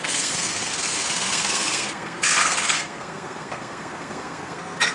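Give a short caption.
Metal-spinning lathe running with a large stainless steel disc on it, a hand-held forming tool scraping and rubbing against the spinning metal over a rattling machine noise.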